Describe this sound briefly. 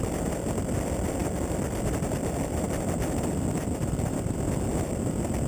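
Kawasaki ER-5's parallel-twin engine running loud through a short Delkevic Mini 8-inch slip-on exhaust while riding.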